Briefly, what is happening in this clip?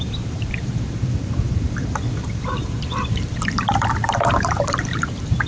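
Dark-eyed junco bathing in a shallow terracotta bird bath, splashing the water in quick bursts.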